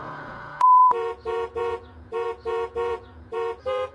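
The tail of a noisy crash dies away. Then comes a short, very loud steady beep, followed by a car horn tooting a quick tune of short notes, about three a second, at changing pitches.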